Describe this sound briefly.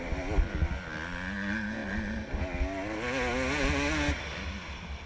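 Dirt bike engine revving hard at race pace.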